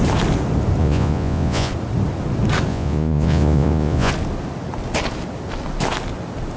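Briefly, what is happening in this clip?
Footsteps of boots walking on gravel.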